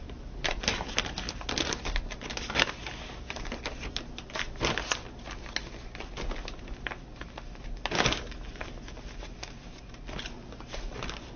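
Clear zip-top plastic bag crinkling and rustling in irregular bursts as skeins of cotton yarn are pulled out of it by hand, with a louder crinkle about two-thirds of the way through.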